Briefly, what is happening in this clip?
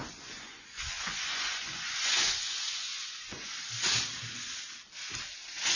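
Bundles of straw beaten by hand against the hub of a wooden cart wheel: a few soft strikes.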